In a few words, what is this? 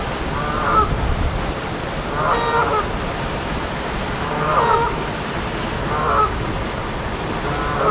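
goose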